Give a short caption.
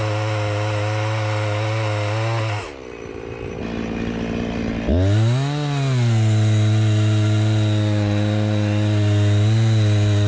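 Chainsaw with a freshly sharpened Power Sharp self-sharpening chain, revving up and cutting through a log at full throttle. The engine pitch sags briefly a few times as the chain bites.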